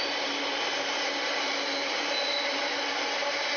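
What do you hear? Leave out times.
Container wagons of a freight train rolling past on the rails.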